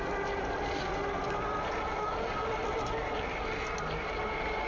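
Scale RC crawler truck's small electric motor and geared drivetrain whining steadily as it drives, with some wind noise on the microphone.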